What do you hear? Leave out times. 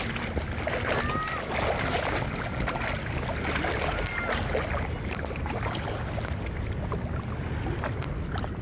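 Sea water splashing and sloshing, with a steady low hum from a boat motor and a few louder splashes. There is wind on the microphone.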